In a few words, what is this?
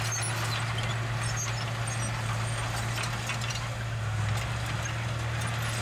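diesel engine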